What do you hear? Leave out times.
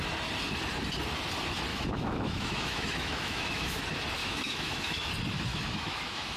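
Express train of Indian Railways ICF passenger coaches passing close by at speed behind an electric locomotive: a continuous heavy rumble, with a clickety-clack of wheel sets striking rail joints, louder at intervals.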